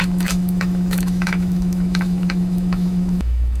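Plastic lipstick tubes clicking and tapping as they are picked up and set down in a wooden tray, a dozen or so irregular light clicks, over a steady low hum that stops near the end.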